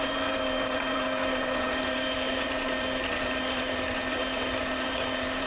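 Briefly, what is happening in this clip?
Electric hand mixer running steadily with a motor whine as its beaters whip eggs and sugar in a glass bowl.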